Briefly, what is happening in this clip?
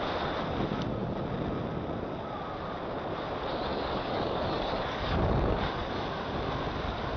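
Airflow buffeting the microphone of a paraglider pilot's camera in flight.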